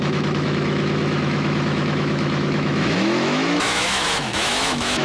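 Supercharged engine of a 1963 Cadillac Coupe DeVille burnout car idling steadily, then revved up and down several times from about three seconds in. A loud harsh hiss rides over the revs for about a second and a half in the middle of that.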